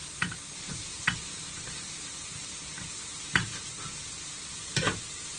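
Crab sticks being grated by hand on a metal box grater, heard as four short scrapes and knocks a second or more apart. Under them runs a steady sizzle of food frying in a skillet.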